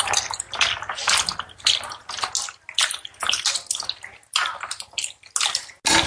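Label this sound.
hand pump water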